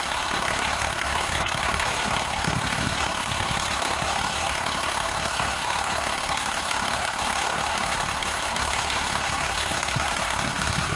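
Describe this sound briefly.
International DT466 7.6-litre inline-six turbo diesel idling steadily.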